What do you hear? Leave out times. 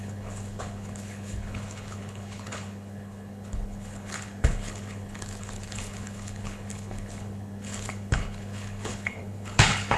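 Wooden rolling pin knocking and rolling on a wooden board as dough is rolled flat inside a plastic bag, with rustling of the plastic. The knocks are scattered, about a dozen, over a steady low hum.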